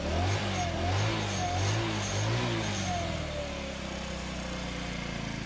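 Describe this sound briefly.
Wolf RX-50 scooter's 50cc four-stroke engine idling.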